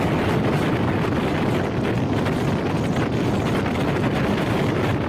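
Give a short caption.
Passenger train running at speed, heard from a microphone held out of the side of the coach: a loud, steady rush of wind on the microphone over the rumble of the coaches on the rails.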